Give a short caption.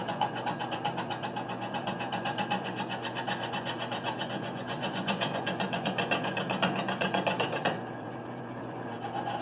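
1981 Delta 12-inch wood lathe running steadily with its motor humming while a turning tool cuts the spinning spalted maple slab. The cut makes a fast, even ticking as the tool strikes the uneven blank on each turn.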